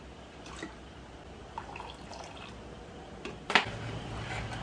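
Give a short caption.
Kitchen clatter: scattered light clinks and knocks of dishes and utensils, with water dripping.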